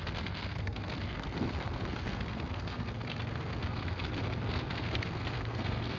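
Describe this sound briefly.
Harley-Davidson Dyna Super Glide Custom's S&S 107 cubic-inch V-twin, breathing through a Vance & Hines 2-into-1 exhaust, running steadily under way, with wind rushing over the microphone.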